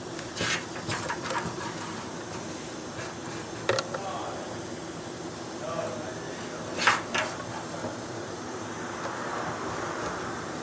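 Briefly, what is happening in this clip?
Scattered clicks and light knocks of a plastic diesel fuel pump and level-sender assembly being handled and turned over in the hands, over a steady background hum.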